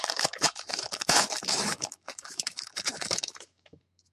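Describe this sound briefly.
Trading-card pack wrapper being torn open and crinkled by hand as the cards are pulled out.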